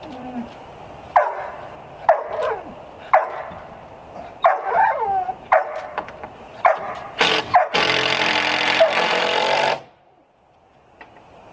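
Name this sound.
dog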